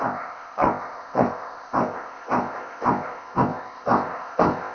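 Delaware & Hudson K62 class 4-8-4 Northern steam locomotive working steam, with sharp exhaust chuffs about twice a second that come slightly faster as it goes. This is the locomotive accelerating its passenger train away from the station.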